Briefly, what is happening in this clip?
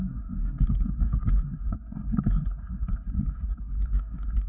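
Mountain bike riding fast over a dirt forest trail: steady rumble and wind buffeting on the microphone, with many sharp clicks and rattles from bumps on the trail.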